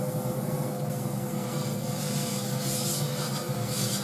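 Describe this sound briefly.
Airbrush hissing as it mists thinned matt varnish onto a model locomotive body in very light passes.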